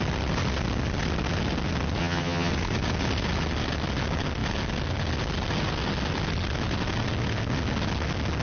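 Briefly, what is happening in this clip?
Heavy wind rush on an onboard motorcycle camera at track speed, with the Suzuki SV650's 645 cc V-twin engine running underneath.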